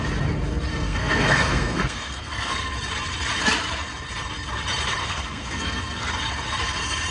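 Steel rotavator blades clattering and scraping in a steel wheelbarrow as they are raked with an iron rod, with a sharp metal clink a little past the middle. A low machinery rumble sits under the first couple of seconds.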